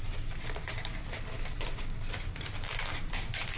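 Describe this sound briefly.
Foam model-aircraft parts being handled: an EPO foam wing fitted and pressed onto a foam RC jet fuselage, giving scattered crinkling scrapes and light taps, over a steady low hum.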